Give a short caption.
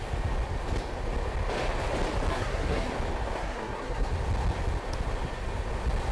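Express train running at speed.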